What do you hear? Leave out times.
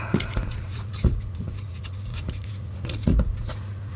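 A circuit board with a metal shield box being handled and set down on a desk: a few separate knocks and clatters.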